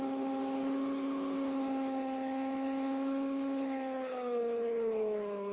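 Kawasaki Z1 drag bike's 1197cc air-cooled inline-four held at high revs through a burnout, the rear tyre spinning against the pad. A steady, high engine note that sags a little in pitch about four seconds in, with small dips near the end.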